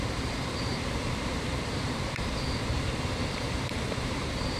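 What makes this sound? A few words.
insect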